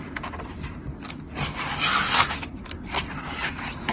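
Pages of a K-pop album photobook being turned by hand: soft paper rustling and sliding under the fingers, with a few light ticks and the longest swish about two seconds in.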